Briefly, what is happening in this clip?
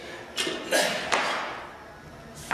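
A 165 lb barbell loaded with rubber bumper plates, knocking and rattling as it is cleaned and jerked.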